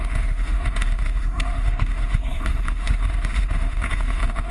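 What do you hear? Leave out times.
Steady wind buffeting the microphone of a camera moving with a mountain bike on a fast descent, over a continuous rattle and ticking of tyres and frame on a gravel track.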